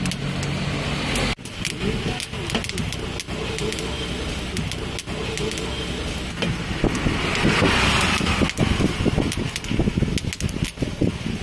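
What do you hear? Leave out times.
Street traffic.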